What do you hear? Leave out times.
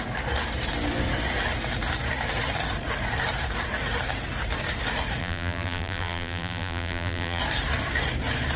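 Hand coffee grinder being cranked, the beans crunching and crackling as the burrs crush them.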